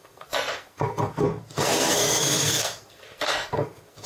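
Flex cordless drill driver driving woodscrews into softwood timber: two runs of about a second each, the motor whine rising as it spins up and then holding steady, the second starting near the end. Short taps and clicks come in between.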